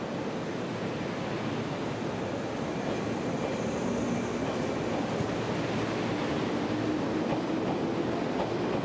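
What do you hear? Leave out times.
485-series electric train pulling away from a station platform and gathering speed: steady running noise that grows louder.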